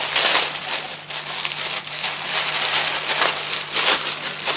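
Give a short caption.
Tissue paper crinkling and rustling as hands unfold it from a parcel.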